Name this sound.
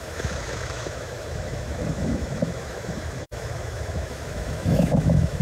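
footsteps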